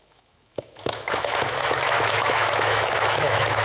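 Audience applauding. The clapping starts about a second in after a short quiet and stays loud and even.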